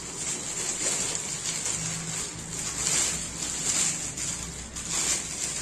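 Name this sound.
plastic bag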